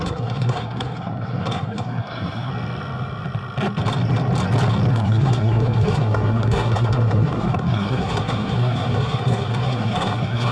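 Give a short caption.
Motor traffic on a city street.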